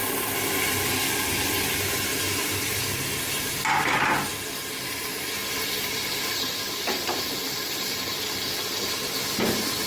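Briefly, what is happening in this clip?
Soaked split urad dal (daal mash) frying in oil in a metal pressure cooker pot, a steady sizzle, while it is stirred and scraped with a wooden spoon.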